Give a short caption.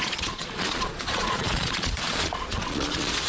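KEELAT cordless mini electric chainsaw cutting cempedak branches.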